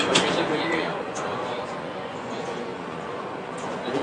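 Low, indistinct talking, with a couple of light clicks in the first second and a half.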